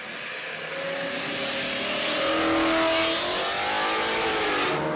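A car accelerating hard past, its engine note climbing and growing louder to a peak about three seconds in, then falling in pitch as it goes by.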